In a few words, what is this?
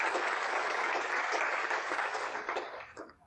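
applause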